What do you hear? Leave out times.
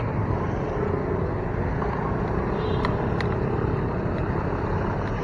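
Wind and road noise on a camera mounted to a moving bicycle, with motor traffic running nearby and a few sharp clicks from the bike.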